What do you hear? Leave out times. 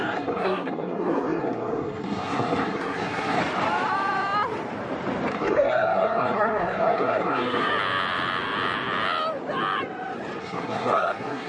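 Expedition Everest's steel roller coaster train rumbling along its track at speed.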